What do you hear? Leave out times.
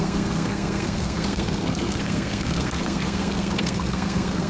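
A canoe's electric trolling motors run with a steady low hum while towing, over the wash and trickle of lake water along the hull.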